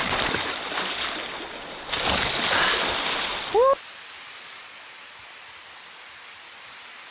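Turbulent whitewater rushing and splashing close around a kayak under paddle strokes, with a short rising shout near four seconds in. Then the sound drops suddenly to a steady, faint hiss of river rapids.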